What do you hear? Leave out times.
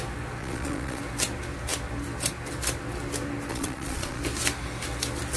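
Plastic cling wrap crinkling under the hands as a sneaker sole wrapped in it is handled and turned: faint, scattered crackles and rustles.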